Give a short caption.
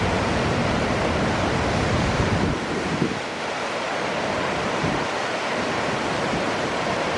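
Steady rushing of whitewater rapids at the Potomac River's Great Falls.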